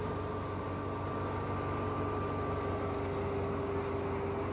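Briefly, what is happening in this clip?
Wheat thresher running steadily with its drive engine: a loud, continuous mechanical drone with a steady hum and a higher whine that fades in and out.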